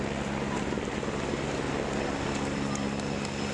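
Steady engine drone, an unchanging hum with wind noise on the microphone.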